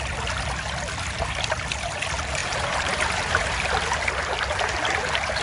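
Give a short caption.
Steady trickle of shallow flowing water, with faint fine crackles over it.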